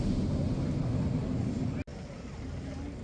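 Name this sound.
roller coaster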